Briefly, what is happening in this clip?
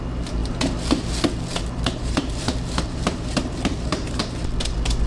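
Glutinous rice grains poured from a plastic colander into a rice mill's stainless-steel hopper, hissing and pattering on the steel over a steady low machine hum.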